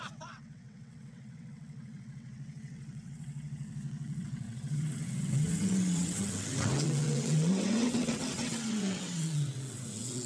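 Toyota Hilux's swapped-in BMW M57 straight-six turbodiesel running steadily, then revving up about five seconds in as the truck drives into a deep muddy water hole, held high with water splashing, and dropping back near the end as it climbs out.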